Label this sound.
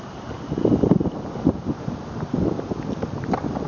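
wind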